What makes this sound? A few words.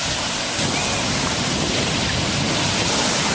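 ocean waves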